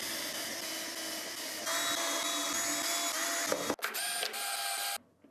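Electric drill running while boring pilot holes. It runs steadily, speeds up a little over one and a half seconds in, cuts out for a moment, then runs again and stops shortly before the end.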